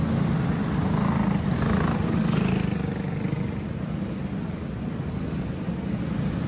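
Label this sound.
go-kart engine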